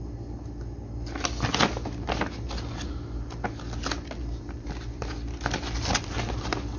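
A printed paper instruction leaflet being unfolded and refolded in the hands, crinkling and rustling on and off from about a second in until about six and a half seconds in, over a steady low hum.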